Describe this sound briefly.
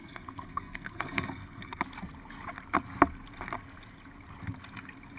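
Water rushing and lapping along a narrow racing boat's hull as it is paddled, with irregular splashes and knocks from the strokes.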